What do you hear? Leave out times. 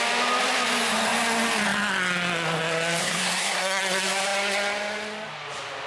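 2014 World Rally Cars' 1.6-litre turbocharged four-cylinder engines driven hard, four cars in turn: each one's pitch repeatedly drops and climbs again as the driver brakes, shifts and accelerates through the bends.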